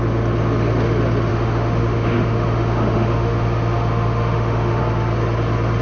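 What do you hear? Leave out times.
A steady low hum under a constant background noise, unchanging throughout.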